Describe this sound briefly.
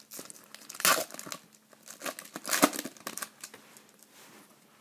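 Foil wrapper of a baseball card pack being torn open and crinkled.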